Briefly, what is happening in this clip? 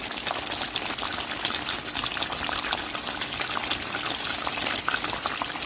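Curry chicken gravy simmering on low heat in a pot: a steady bubbling with a fine crackle of small bubbles popping.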